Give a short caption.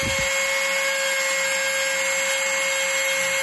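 Ryobi 1.2-amp corded rotary tool running with a steady whine as its small bit grinds texture grooves into a hiking stick's wood.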